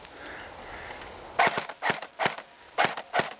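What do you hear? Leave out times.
Dboys Scar-L airsoft electric gun firing.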